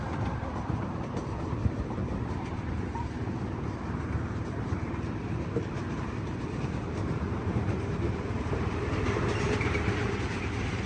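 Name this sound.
train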